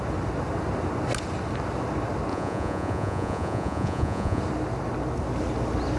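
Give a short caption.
A golf club strikes the ball on a fairway approach shot.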